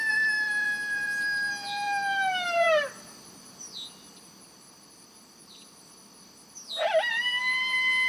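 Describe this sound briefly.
Recorded coyote howls (the 'MFK Hello Howls' call sound) played from a predator call: four long howls, each rising quickly, holding.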